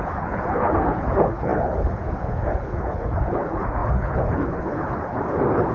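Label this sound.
jet engine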